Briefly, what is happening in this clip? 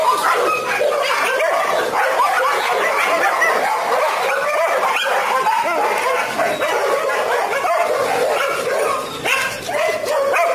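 Several dogs barking and yipping together in a dense, continuous chorus of overlapping calls.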